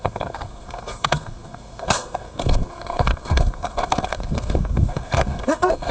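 Handling noise from a handheld camera being jostled and swung around: irregular rubbing and knocks, heavy low thuds through the middle, and one sharp click about two seconds in.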